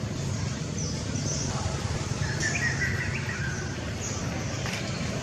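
Steady low background rumble with a few short, high bird chirps scattered through it, and a brighter run of chirps about two and a half seconds in.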